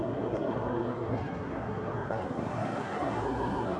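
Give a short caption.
Buses and road traffic going past.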